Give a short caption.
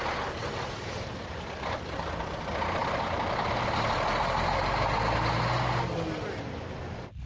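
A motor vehicle engine running steadily.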